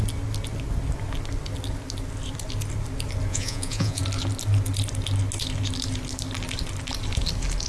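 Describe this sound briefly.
A kitten biting and chewing pieces of raw pork: quick, wet clicks and smacks, close up, over a low steady hum.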